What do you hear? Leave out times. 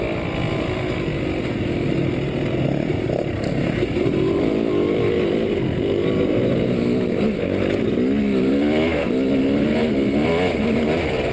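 Dirt bike engine revving up and down over and over as the bike is ridden up a rocky trail.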